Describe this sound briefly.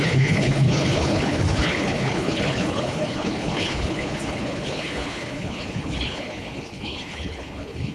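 Paris Métro MF67 train running through the station with wheel clatter on the rails.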